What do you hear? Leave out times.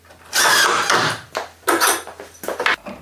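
Workshop handling and fastening noise: metal hold-down brackets clinking against the wood, with knocks, and a cordless drill driving screws in short runs.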